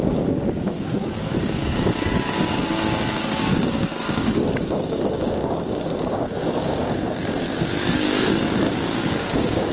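Seagull Edge 540 radio-control aerobatic model's 26cc two-stroke petrol engine and propeller droning in flight overhead. The engine note grows louder and clearer near the end as the plane comes closer.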